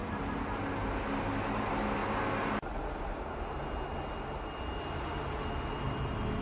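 Steady low mechanical rumble of a large vehicle repair workshop. It cuts out for an instant about two and a half seconds in, after which a few thin, high steady whining tones run alongside it.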